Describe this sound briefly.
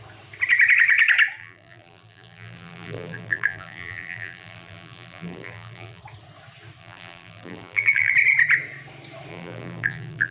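Yellow-vented bulbul calling.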